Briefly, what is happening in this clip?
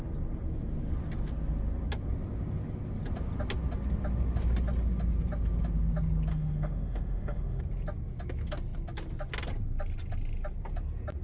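DAF truck's diesel engine running while the truck drives slowly, heard inside the cab as a steady low rumble, with many short clicks and rattles.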